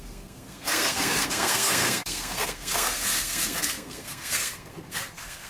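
Car-wash hose spraying water against the car's windscreen, heard from inside the car. There is a loud hissing spray lasting about a second and a half, then more surges and a few short spurts near the end, over a low steady hum.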